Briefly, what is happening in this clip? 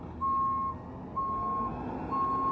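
Automated side-loader garbage truck's engine revving up and dropping back several times.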